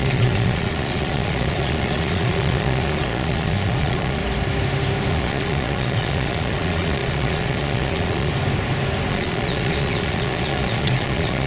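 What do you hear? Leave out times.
Steady low hum of distant city traffic.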